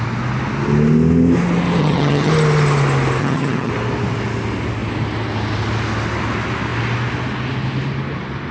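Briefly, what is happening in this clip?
A car driving past on the mountain road.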